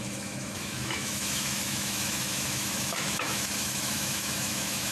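A pot of chicken and potato stew simmering and sizzling as its sauce cooks down, over a steady low hum. A couple of light clicks come about a second in and again past three seconds.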